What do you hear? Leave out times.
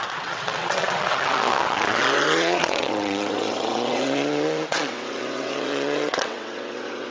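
Two rally cars passing one after the other at full throttle on a gravel stage, each engine rising in pitch through the gears with short drops at each gear change.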